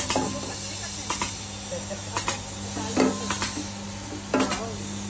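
Dough-ball (loya) cutting machine running: a steady motor hum with repeated metallic clacks, roughly one a second, as the cutter chops the dough into balls.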